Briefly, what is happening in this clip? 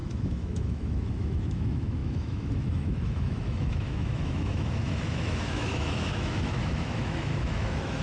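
Road traffic: cars passing over a steady low rumble.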